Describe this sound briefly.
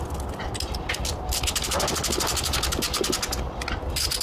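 A few scattered metallic clicks and taps.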